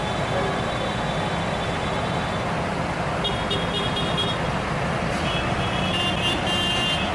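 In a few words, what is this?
tractor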